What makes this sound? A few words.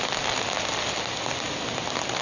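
rain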